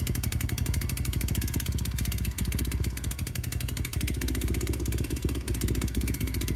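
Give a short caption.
Yamaha Y15ZR's single-cylinder four-stroke engine running with a loud, rapid, even mechanical clatter, a helicopter-like chopping. It is the sign of a failed timing gear.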